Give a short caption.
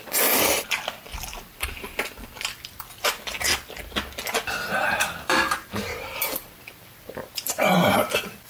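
Vegetables and seafood sizzling as they are stir-fried in a wok over a gas flame.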